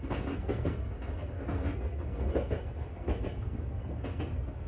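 Electric train running, heard from inside its front cab: a steady low rumble with irregular groups of wheel clicks as the wheels pass over rail joints and points through a station yard.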